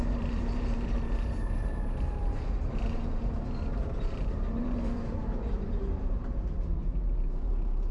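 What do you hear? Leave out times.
Volvo B7TL double-decker bus driving, heard from inside the passenger saloon: a steady engine and drivetrain rumble.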